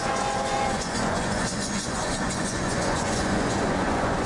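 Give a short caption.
Norfolk Southern freight locomotive's air horn sounding a chord of several notes in four blasts, the last one short. Under it is the steady rush of road and wind noise from a car keeping pace with the train.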